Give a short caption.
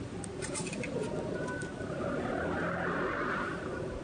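Small clicks from the buttons of a Panasonic Lumix ZS20 compact camera as its menus are stepped through.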